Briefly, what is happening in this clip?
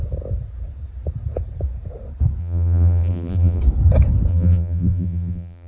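Uneven low rumble on a handheld phone's microphone, from wind and handling as the phone is moved, with a few faint clicks.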